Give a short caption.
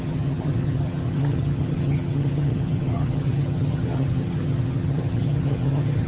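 Steady low hum with a background hiss from the aquarium pumps and filtration running in a store full of fish tanks.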